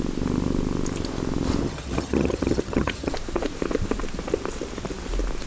Średniak, Szczawnica, Poland - (180) Kittens attack recorder
Recording of kittens left with a recorder.